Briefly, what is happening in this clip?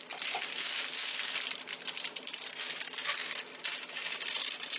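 Plastic wrapper of a rolled refrigerated pie crust crinkling in irregular bursts as the crust is pulled from its box and unwrapped.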